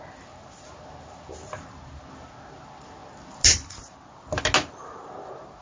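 Wire cutters snipping through the thick copper pin wire: one sharp snap a little past halfway, followed by a few lighter clicks. The cut trims the pin's end at an angle to form its point.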